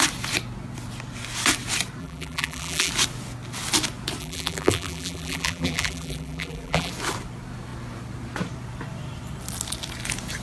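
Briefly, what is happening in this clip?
Slime being pressed and squeezed by hand in plastic tubs.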